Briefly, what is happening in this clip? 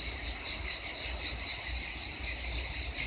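Cicadas singing in a continuous chorus: a dense, high-pitched buzz with a fine, rapid pulsing texture that holds steady throughout.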